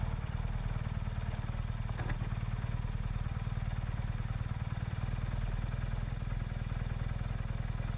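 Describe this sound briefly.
Vehicle engine running while it drives along.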